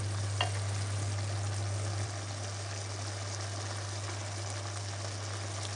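Sauce simmering in a cast-iron casserole on a gas hob: a soft, steady bubbling hiss, with one light click of the wooden spoon about half a second in. A steady low hum runs underneath and drops slightly about two seconds in.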